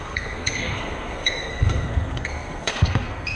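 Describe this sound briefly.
Badminton rally: several sharp smacks of rackets hitting the shuttlecock, with short high squeaks of court shoes on the hardwood floor and the thuds of footwork.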